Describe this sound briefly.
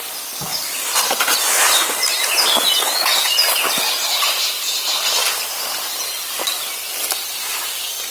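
Small birds chirping over a steady outdoor background.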